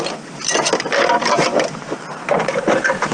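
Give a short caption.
An aluminum extrusion being pulled apart by hand and stripped of its plastic and rubber trim, making irregular scraping and knocking with sharp clicks.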